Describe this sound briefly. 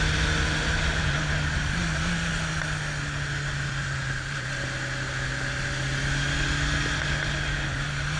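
Kawasaki Zephyr's air-cooled inline-four engine running under way.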